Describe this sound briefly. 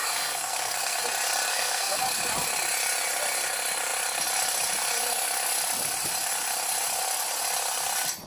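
Steady, loud rushing hiss of wind blowing across a body-worn camera's microphone, mostly high-pitched with little low end, with a few faint low gusts.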